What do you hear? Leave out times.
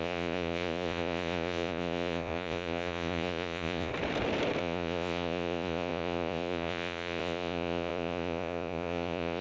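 Wind rushing over the camera microphone of a bicycle on a fast downhill run, mixed with the steady rolling noise of the tyres on the road, and scattered clicks and knocks as the bike jolts over the rough surface.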